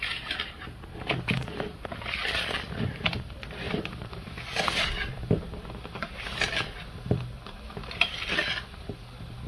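Wire balloon whisk folding thick sponge batter in a mixing bowl: irregular soft swishes and scrapes, with light clicks of the wires against the bowl.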